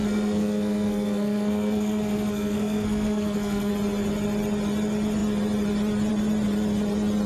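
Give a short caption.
Quadcopter's electric motors and propellers humming steadily, heard close up from the camera on the craft.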